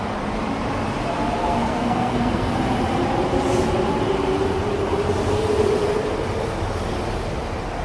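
Semboku Rapid Railway 5000 series electric train pulling out past the platform, its traction motors whining in several rising tones as it gathers speed over the rumble of wheels on rail. The sound is loudest just before the last car passes, then eases off near the end.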